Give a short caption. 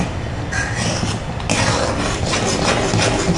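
Metal ladle stirring thick simmering lemon pickle in a metal kadhai.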